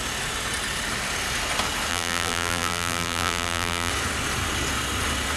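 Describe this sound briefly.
OO gauge model locomotive running on track: a steady electric-motor hum with the rumble of wheels on rail as it pulls a train of box vans.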